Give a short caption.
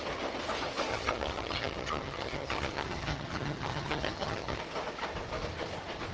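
Steam locomotive working hard as it hauls a long train of loaded sugar-cane wagons: a rapid run of exhaust beats over the rattle and clatter of the wagons on the track.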